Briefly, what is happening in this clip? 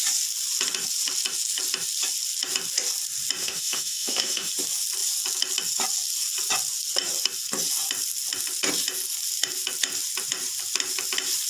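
A wooden spatula stirring and breaking up potatoes and vegetables frying in oil in a non-stick pan, with steady sizzling and many quick scraping and tapping strokes against the pan.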